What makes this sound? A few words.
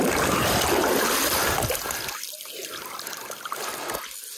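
water splashing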